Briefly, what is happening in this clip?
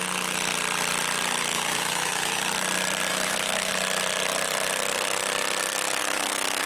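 John Deere garden tractor engine working under load, pulling a weight-transfer sled along a dirt track.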